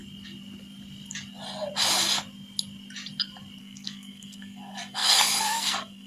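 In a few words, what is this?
fork on plate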